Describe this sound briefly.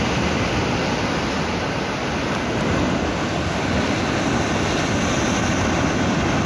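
Sea surf washing and breaking over rocks at the foot of a cliff: a steady, rushing roar of waves.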